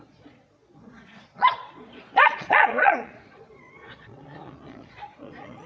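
A dog barking about four times in quick succession, starting about one and a half seconds in, with fainter dog sounds around it.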